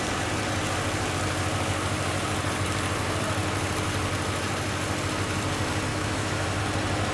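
Ferry's diesel engine running with a steady low drone. Wind buffeting the microphone cuts off abruptly a moment in.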